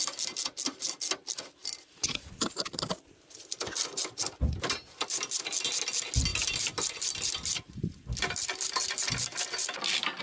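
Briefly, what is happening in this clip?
Socket ratchet clicking rapidly in runs as bolts are unscrewed from the motorcycle's fittings, with short pauses between runs and a few low knocks.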